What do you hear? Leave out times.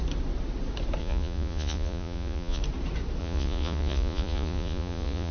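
Irregular clicks of a computer mouse and keyboard in use, over a steady low hum.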